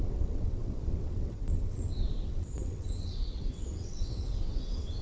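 Birds chirping in short repeated calls from about one and a half seconds in, over a steady low rumble.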